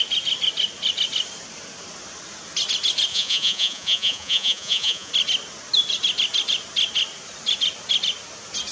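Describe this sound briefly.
Collared kingfisher calling.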